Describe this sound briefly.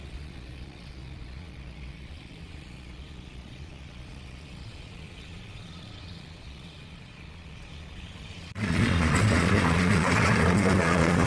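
A diesel locomotive hauling a train of hopper wagons rumbles past.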